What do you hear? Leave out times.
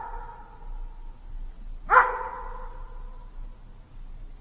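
A dog barking.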